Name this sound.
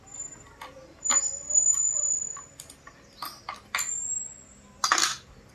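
clicks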